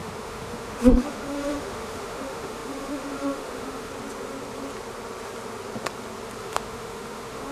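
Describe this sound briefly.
Honeybee colony buzzing in a steady hum around an opened hive.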